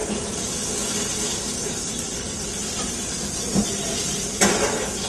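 Flour-dredged shrimp frying in hot oil: a steady, even sizzle, with one sharp click about four and a half seconds in.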